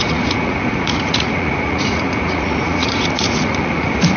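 A few faint, brief crisp clicks and rustles of a folded US dollar bill being pressed and handled on a tabletop, over a steady low background hum.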